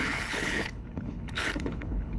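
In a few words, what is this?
impact driver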